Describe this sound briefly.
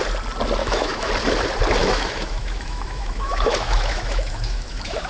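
Pond water sloshing and splashing in uneven swells as people wade through a catfish pond catching fish by hand, with a steady low rumble underneath.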